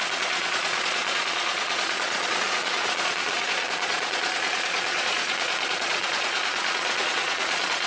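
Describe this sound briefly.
Adler AD-210 plastic granulator running under load, its rotor knives chopping LDPE film liners: a loud, rapid, steady clatter over a steady machine hum.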